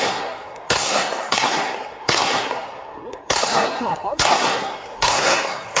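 Smith & Wesson SD9 2.0 9mm pistol firing eight shots at a steady pace, a little under one a second, each dying away with an echo. After the shots comes the clang and ring of a steel target being hit.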